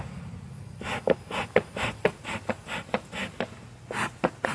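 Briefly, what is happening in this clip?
Bee smoker's bellows being pumped by hand.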